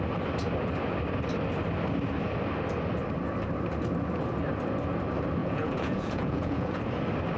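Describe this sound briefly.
Steady running noise inside a DR3000 diesel multiple-unit railcar on the move: the rumble of the diesel engine and the wheels on the rails, with scattered sharp clicks and rattles throughout.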